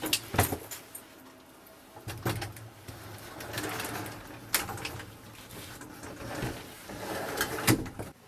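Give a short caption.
Rustling and a run of knocks and clatters of someone pushing into a closet among clothes and belongings.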